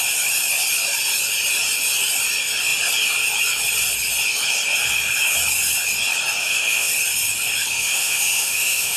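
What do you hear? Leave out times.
Sawmill machinery running, a steady high-pitched rattling rasp with no letup.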